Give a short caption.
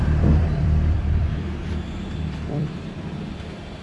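Street traffic.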